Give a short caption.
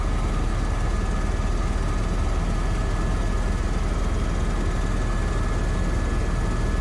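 Helicopter in cruising flight heard from inside the cabin: a steady, loud drone of rotor and engine, heaviest in the low end, with a thin steady whine above it.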